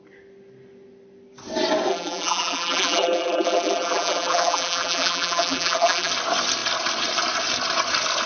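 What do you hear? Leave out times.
Crane toilet flushing.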